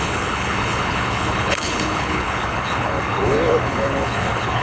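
A 4-iron striking a golf ball off the tee: one sharp click with a brief ring, a little under two seconds in.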